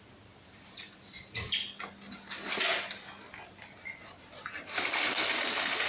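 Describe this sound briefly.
A litter of puppies scrambling over each other in a plastic crate lined with paper.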